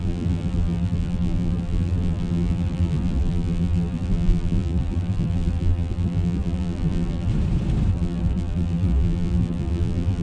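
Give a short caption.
Steady road noise inside a moving car on a wet road in the rain: a low rumble of engine and tyres under a hiss of tyres on wet pavement and rain on the windshield.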